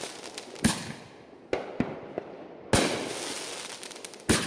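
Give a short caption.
Fireworks going off in a rapid, irregular string of more than twenty sharp bangs. Each bang trails off in a crackle, and several have longer crackling tails.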